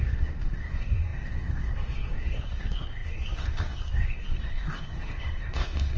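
Small birds chirping in the background, a run of short high notes stepping up and down, with a quick pulsed trill near the end, over a steady low rumble on the microphone.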